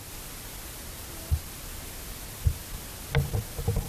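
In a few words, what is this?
rifle shot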